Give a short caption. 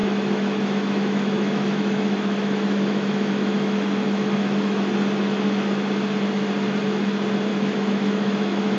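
Steady electrical hum with a fainter higher overtone over a faint hiss, unchanging.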